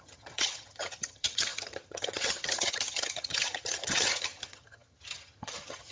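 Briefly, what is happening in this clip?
A cardboard trading-card hanger box being handled, with scattered taps and rustles.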